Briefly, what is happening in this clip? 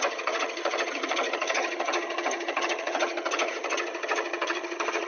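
ALT 4000 tractor's diesel engine running, a fast, even clatter.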